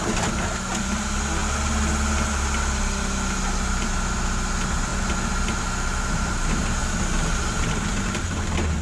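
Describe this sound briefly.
Car engine running with road noise, heard from inside the cabin while driving.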